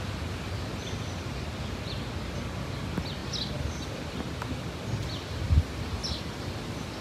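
Small birds chirping: short high notes about once a second over a faint steady low rumble. A brief low thump comes about five and a half seconds in.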